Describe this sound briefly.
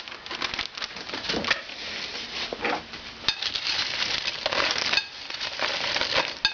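Trail mix of nuts, pretzels and candy-coated chocolates rattling and clattering as it is scooped by hand out of a ceramic bowl into a plastic zip-top bag, in many irregular little clicks and rattles.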